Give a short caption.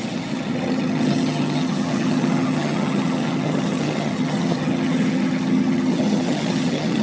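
Antonov An-2's nine-cylinder radial piston engine running steadily on the ground, with the propeller turning.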